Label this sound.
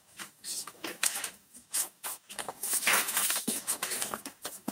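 paper rustling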